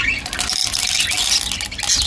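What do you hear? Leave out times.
Small birds chirping continuously.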